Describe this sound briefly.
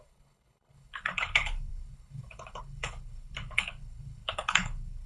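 Typing on a computer keyboard: faint, irregular bursts of keystrokes.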